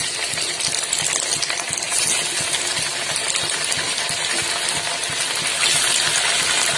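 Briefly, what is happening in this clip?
Slices of steamed colocasia-leaf roll (alu vadi) sizzling as they deep-fry in hot oil in a kadhai.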